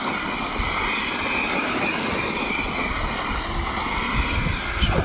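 Arrma Mojave 8S RC truck's brushless motor and drivetrain running at speed, a steady high-pitched whine that wavers slightly. About five seconds in, the whine drops quickly in pitch with a short clatter.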